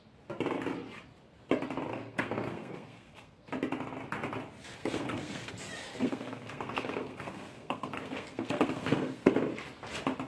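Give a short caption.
Small balls bouncing and clattering, a long run of irregular knocks.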